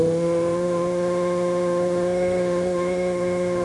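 A sustained keyboard chord held steady, several notes sounding together as a soft background pad.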